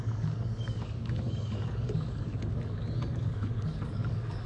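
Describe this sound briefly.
Steady low rumble of wind and water around a bass boat on open water, with a few short high chirps.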